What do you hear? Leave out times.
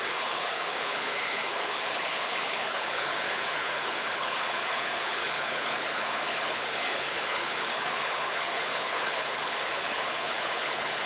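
Simplicity garden tractor driving along with its engine running steadily.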